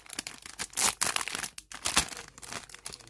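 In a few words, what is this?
plastic bag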